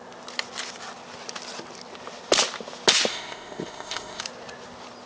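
Dry wood snapping: two sharp cracks about half a second apart midway through, the second trailing off with a brief splintering rasp, amid light rustling and small knocks of sticks being handled on a firewood stack.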